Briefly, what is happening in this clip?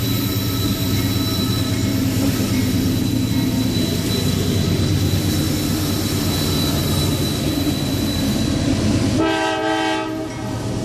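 CSX freight train with GE diesel locomotives, among them an AC6000CW, running slowly as it approaches and passes: a steady deep engine rumble throughout.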